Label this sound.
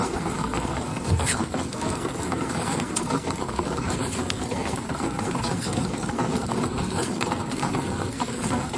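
rain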